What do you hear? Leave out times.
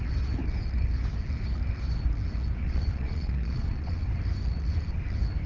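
Spinning reel being cranked steadily against a fish on a bent rod, its gears whirring with a regular ticking at each turn of the handle. A steady low rumble runs underneath.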